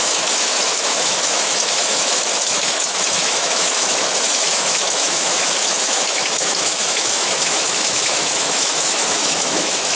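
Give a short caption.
Heavy rain pouring steadily onto flooded paving.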